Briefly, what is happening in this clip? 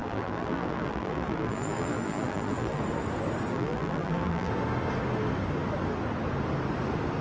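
Steady city traffic noise, a constant wash without distinct events.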